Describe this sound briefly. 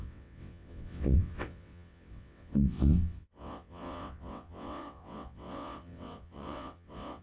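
A few wooden knocks and a thump from the coop door and its wooden latch.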